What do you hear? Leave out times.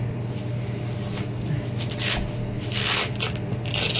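Hook-and-loop straps on ankle weights being ripped apart while the weights are readjusted.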